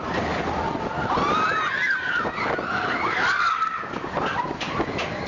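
Big Thunder Mountain Railroad mine-train roller coaster running fast on its track, with riders screaming and whooping over it, the screams thickest in the middle.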